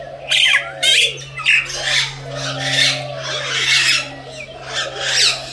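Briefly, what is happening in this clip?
A chorus of free-roaming aviary birds.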